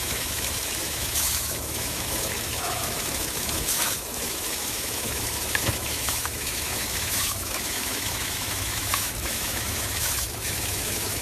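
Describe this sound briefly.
Steady stream of water from a garden hose splashing, broken by frequent irregular sharper splashes as a dog bites and laps at the stream.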